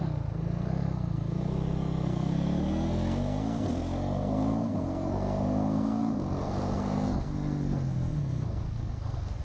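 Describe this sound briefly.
KTM motorcycle engine heard from on board while riding, its revs climbing and dropping back several times as it accelerates and changes gear.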